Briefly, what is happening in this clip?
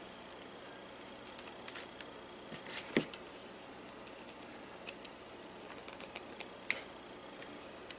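Metal tools on a coiled steel washing-machine clutch spring.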